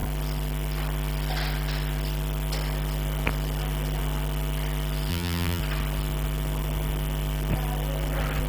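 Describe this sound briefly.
Steady electrical mains hum with a stack of overtones, with two faint clicks.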